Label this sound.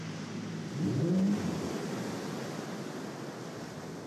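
surf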